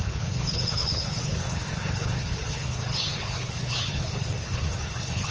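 Outdoor ambience: a steady low rumble, with a few brief high-pitched chirps and a louder squeaky call near the end.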